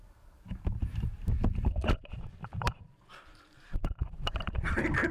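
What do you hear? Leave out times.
Low bumps and clicks of the camera being handled close to the microphone.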